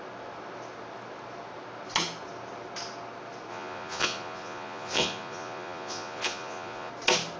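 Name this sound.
crossbow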